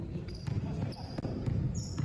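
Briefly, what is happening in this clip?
A basketball bouncing on an indoor court floor with repeated sharp thuds during play, echoing in a large gym.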